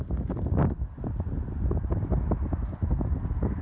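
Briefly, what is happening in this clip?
Gusty wind buffeting the microphone.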